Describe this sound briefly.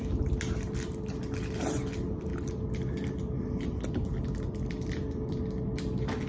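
Tiny plastic spoon scraping and clicking in a small plastic cup of soft, frosting-like candy cream, with soft mouth sounds of eating, over a steady low hum.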